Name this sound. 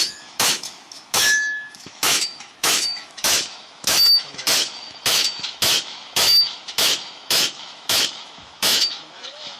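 gunshot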